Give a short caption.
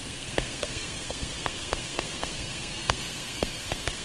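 Steady recording hiss with light, scattered ticks from a stylus tapping and writing on a tablet screen as handwritten notes go onto the slide.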